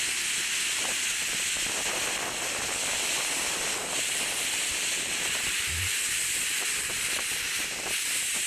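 Steady loud rushing hiss of sea water breaking along a moving cargo ship's bow, mixed with wind, with a brief low thud about six seconds in.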